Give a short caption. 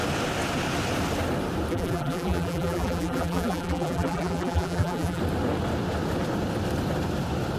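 Running noise inside a Shonan Monorail car, a rubber-tyred suspended monorail under way: a steady rumble and rush.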